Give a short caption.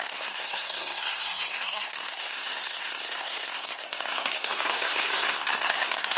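Fox Fireworks Tres Amigos ground fountains spraying with a steady hiss and crackle.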